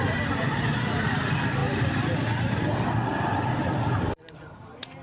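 Loud din of a crowd among motorcycles: engines running under many voices. It cuts off abruptly about four seconds in, giving way to much quieter street sound.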